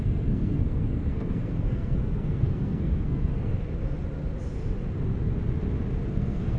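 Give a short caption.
Wind buffeting the microphone of a camera held on a stick during a tandem paraglider flight: a loud, steady low rumble throughout.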